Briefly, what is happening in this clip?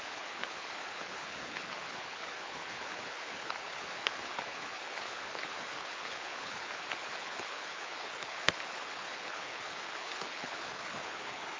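Steady rain falling in a leafy forest: an even hiss with scattered sharp ticks at irregular intervals.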